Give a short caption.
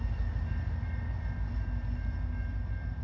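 Two diesel helper locomotives running light past, their engines giving a steady low rumble.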